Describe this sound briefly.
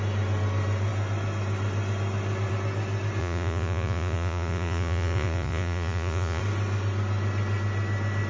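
Feed mixer wagon running with a steady low drone from its engine and mixing augers as it unloads feed onto the feeding alley.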